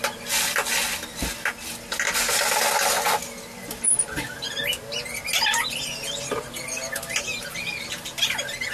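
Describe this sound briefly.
Spin mop being worked over a wet ceramic tile floor.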